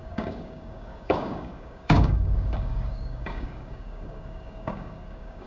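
Padel rally: sharp pops of the ball off paddles and the court, about one every second or so. About one and a half seconds in comes the loudest hit, a heavy thud that booms on for a couple of seconds, the ball striking the glass wall close by.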